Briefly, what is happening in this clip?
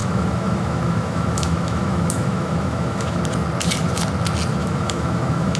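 Crinkling and crackling of a plastic ramen noodle wrapper and a foil seasoning packet being handled.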